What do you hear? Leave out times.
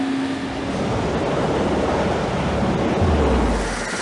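Steady rumbling mechanical noise.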